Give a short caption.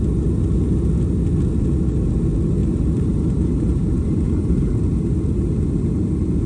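Boeing 737-800's CFM56-7B24 turbofans at takeoff thrust during the takeoff roll, heard inside the cabin behind the wing, together with the wheels rolling on the runway. It is a loud, steady, deep rumble that holds level throughout.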